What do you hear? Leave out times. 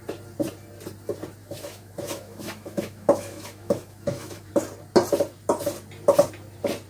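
Spoon clinking and scraping against a stainless steel mixing bowl as blackberries are stirred into cake batter.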